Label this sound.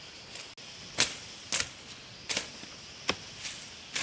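tool strikes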